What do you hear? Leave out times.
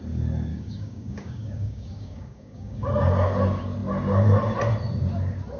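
A dog barking in short bursts, several times, over a steady low rumble of traffic from outside.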